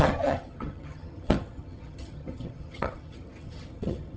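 Metal cookware clanking on a gas stove: a sharp clank at the start, then a few lighter knocks about a second and a half apart, the last as a lid is set on a saucepan near the end. A faint steady hum runs underneath.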